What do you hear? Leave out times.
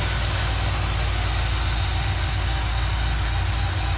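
Whipple-supercharged V8 of a 2011 Camaro SS idling steadily, with a deep rumble.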